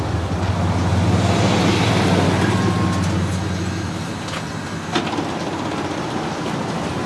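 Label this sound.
truck engine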